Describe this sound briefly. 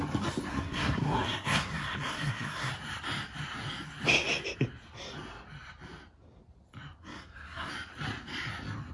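French Bulldogs making dog noises.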